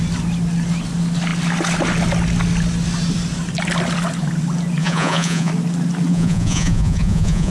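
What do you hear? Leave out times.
Steady low hum of a bass boat's bow-mounted trolling motor with wind rumble on the microphone, broken by scattered short splashes and clicks as a hooked bass is fought and brought to the boat.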